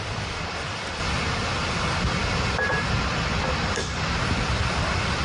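Steady fan-like background noise, with a few light metal clinks and one sharp click about three and a half seconds in, as a steel drive yoke is slid down onto the splined output shaft of an Eaton Fuller 13-speed transmission's auxiliary section.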